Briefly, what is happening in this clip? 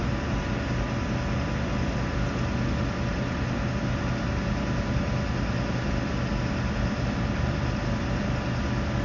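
Engines of parked emergency vehicles idling: a steady low hum.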